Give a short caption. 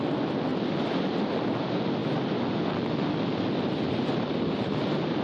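Steady, loud rush of airflow over the microphone of a camera riding on a hang glider in flight.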